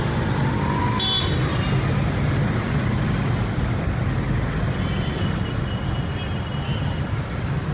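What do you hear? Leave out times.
Street traffic: cars, motorcycles and auto-rickshaws running, with short horn toots.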